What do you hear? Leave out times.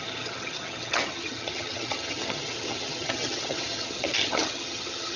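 Salted water boiling in a stainless steel pan, with several sharp knocks as raw peanuts in the shell are dropped into it.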